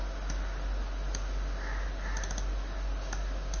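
Computer mouse clicks, single ones scattered through and a quick run of several about halfway through, over a steady low electrical hum.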